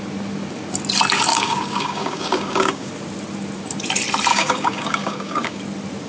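Hot water poured into a colour-changing ceramic magic mug in two pours of about two seconds each, the first starting about half a second in and the second about three and a half seconds in.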